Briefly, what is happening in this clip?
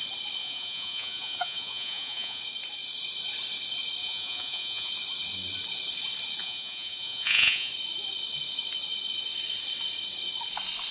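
Night forest insect chorus: many insects trilling in steady high-pitched tones.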